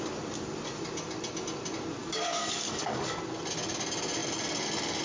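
A spatula scrapes and knocks against a cast iron skillet as pulled pork is scooped out, with a louder scrape about two seconds in. A light sizzle from the hot oiled pan comes up near the end.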